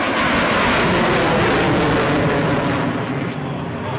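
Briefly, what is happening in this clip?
Twin-engine MiG-29 fighter jet on afterburner, loud and continuous through a takeoff run and flypasts. Its pitch sweeps up and down as it passes.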